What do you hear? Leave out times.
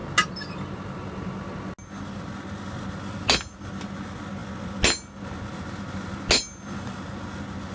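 Hammer blows on a red-hot knife blade on the anvil as the fuller is forged into it.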